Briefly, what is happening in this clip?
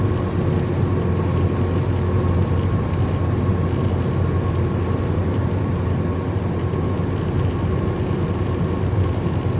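Car cruising at highway speed, heard from inside the cabin: a steady low drone of tyre and engine noise that stays even throughout.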